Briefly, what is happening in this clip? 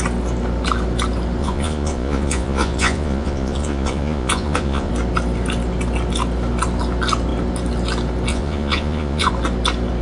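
Close-up chewing and biting of crisp fried fish, with frequent short crunches scattered all through, over a faint steady hum.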